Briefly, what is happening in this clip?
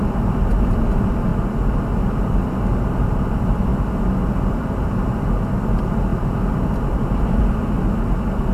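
Steady low rumble of a vehicle in motion, with no distinct events.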